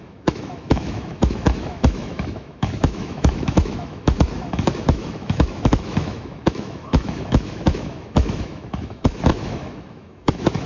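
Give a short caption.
Fireworks display.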